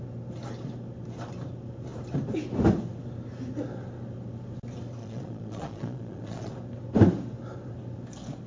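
Kids roughhousing on a large foam-filled bean bag chair: scattered thumps and knocks, with two heavier thuds about three and seven seconds in.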